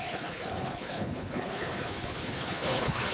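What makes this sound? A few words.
freight train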